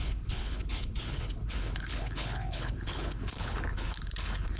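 Aerosol spray paint can hissing in many short bursts, each a fraction of a second, as paint is sprayed onto anchor chain.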